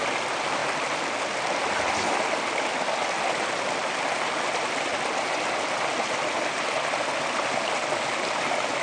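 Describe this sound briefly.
Rocky mountain stream running over a small cascade into a pool.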